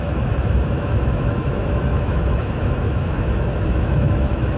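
Steady rumble and hiss of a moving sleeper train, heard from inside the carriage.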